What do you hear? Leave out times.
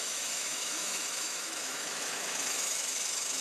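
Concrete core drill and wet vacuum running together during a cut: a steady machine noise with a high whine.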